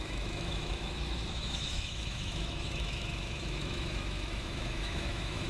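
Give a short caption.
Go-kart engine running hard, heard close up from the kart itself, a steady loud drone.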